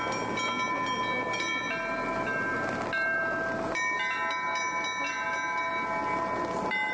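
Several small Orthodox church bells hung on a wooden frame, struck by hand in irregular quick succession, several pitches ringing on and overlapping.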